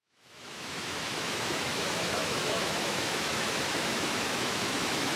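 Steady rush of flowing river water, fading in over about the first second.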